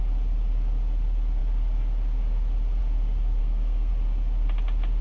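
A steady low hum, with a few quick faint clicks near the end.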